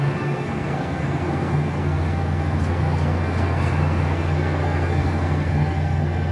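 KiHa 85 series diesel multiple unit's Cummins diesel engines running under power as the train pulls out, a steady low drone, with a few light clicks about two and a half to three and a half seconds in.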